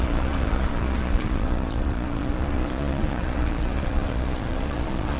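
A steady low mechanical hum, an engine or motor running at a constant pitch, with wind rumbling on the microphone.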